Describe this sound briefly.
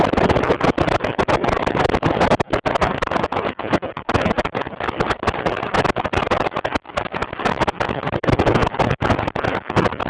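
Heavy wind noise on a motorcycle-mounted camera's microphone at road speed, mixed with the motorcycle engine running. The noise is loud and steady with frequent brief dips.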